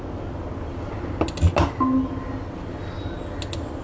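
A few quick computer mouse clicks about one and a half seconds in, the last one loudest, followed by a brief faint tone and two small clicks near the end, over faint room hiss.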